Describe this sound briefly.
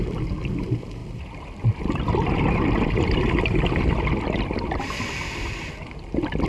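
Scuba diving heard underwater.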